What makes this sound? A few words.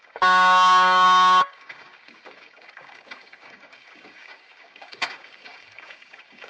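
air horn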